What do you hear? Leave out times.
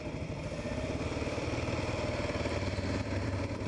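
Kawasaki KLR 650 single-cylinder motorcycle engine running as the bike pulls away from a stop and moves off through an intersection.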